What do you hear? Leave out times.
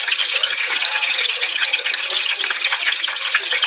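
Battered tempura pieces frying in a pan of hot oil: a steady, dense crackling sizzle of bubbling oil.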